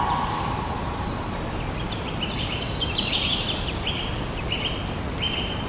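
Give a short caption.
Small songbirds singing.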